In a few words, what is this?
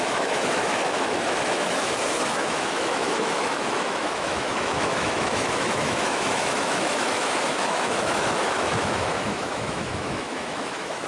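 ocean waves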